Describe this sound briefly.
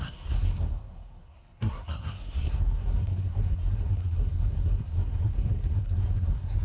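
1989 Jeep Cherokee XJ's 4.6-litre inline-six cranked on the starter after a dry fuel rail: a first attempt fades out.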